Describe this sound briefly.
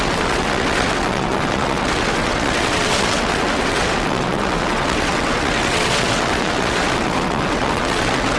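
Extremely loud, heavily distorted, clipped audio: a dense, harsh wall of noise with no clear tones, staying at the same level throughout.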